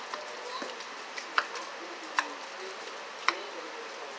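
A fork clicking against a bowl as canned tuna is mashed and stirred: a few sharp, irregularly spaced ticks.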